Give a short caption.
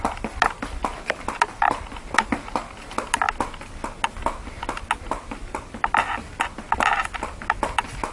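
Footsteps on a wooden boardwalk.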